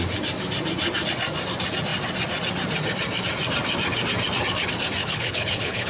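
Rapid scraping and rubbing of small metal carburetor parts being handled on a concrete floor, with one knock near the start.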